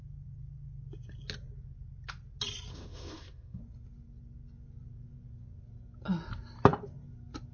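Small clicks, taps and a brief scrape from handling glass nail polish bottles and a plastic nail swatch wheel on a wooden tray, over a low steady hum. The loudest is a single sharp click about six and a half seconds in.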